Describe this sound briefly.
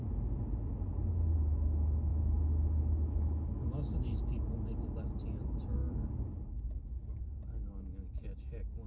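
Ford Crown Victoria's V8 engine and road noise from inside the cabin as the car pulls out onto the road and accelerates.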